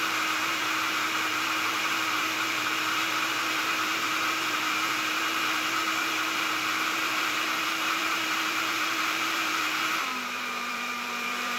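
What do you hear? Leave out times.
Single-serve personal blender's motor running steadily, blending a berry, yogurt and apple-juice smoothie.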